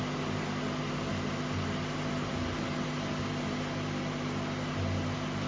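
Steady low hum with a constant hiss, a few even low tones held throughout: the room's background hum.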